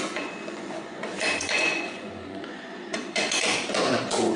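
Click-type torque wrench and socket on the rear wheel-hub bolts: sharp metallic clicks with a short ring, a pair about one and a half seconds in, then a quicker run of several near the end, as each bolt is checked. The wrench's click signals that the set torque of 80 to 90 newton metres has been reached.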